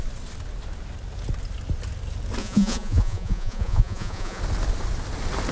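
Water poured from a plastic bucket into the hollowed-out centre of a cut banana pseudostem stump, a steady splashing pour with a few light knocks as the cavity fills.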